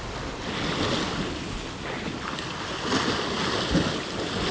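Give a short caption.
Sea waves washing against rocks, swelling and easing, with wind buffeting the microphone.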